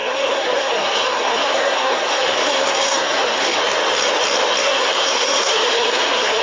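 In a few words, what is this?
hand mixer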